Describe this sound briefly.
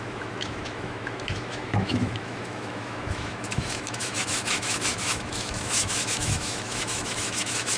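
Round applicator pad rubbed back and forth along a tooled leather belt strip.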